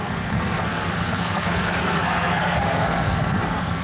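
Cat 160H motor grader's six-cylinder diesel engine running steadily under load as the blade grades dirt, with wind buffeting the microphone.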